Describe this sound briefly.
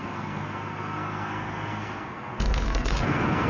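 Honda motorbike engine running steadily while riding.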